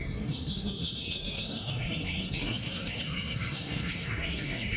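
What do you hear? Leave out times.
Caged green leafbirds (cucak ijo) singing in competition, several birds at once in a dense, unbroken run of quick, varied whistled phrases.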